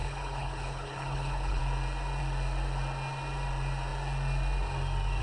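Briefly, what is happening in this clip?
Passenger ferry's diesel engines idling at the dock: a steady low hum.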